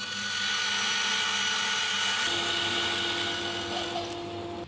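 Handheld wood router cutting a tenon in a wooden rail: a steady motor whine over the hiss of the cut, building over the first second and stopping abruptly near the end.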